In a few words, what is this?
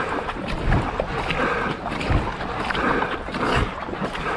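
canoe paddling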